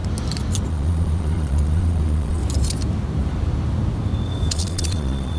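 Close handling noise from hands working a small clay head with a metal sculpting tool: a steady low rumble with three short clusters of small clicks, about a half, two and a half and four and a half seconds in. A faint thin high whine comes in near the end.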